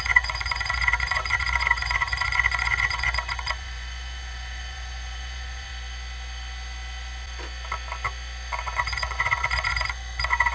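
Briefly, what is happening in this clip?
Kalok KL-320 MFM hard drive running, its spindle humming steadily under long runs of rapid, buzzing head-seek clicks.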